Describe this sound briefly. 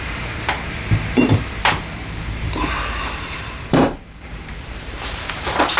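A glass decanter and tumbler clinking as liquor is poured into the glass.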